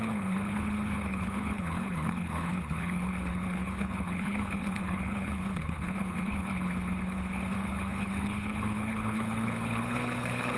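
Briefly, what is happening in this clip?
Quad (ATV) engine running at steady throttle, heard close from the machine itself, its pitch dipping and coming back up a few times. A steady rush of wind noise runs underneath.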